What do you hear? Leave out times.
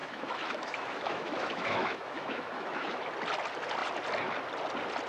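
A shallow rocky stream rushing steadily, with splashing as dogs run through the water.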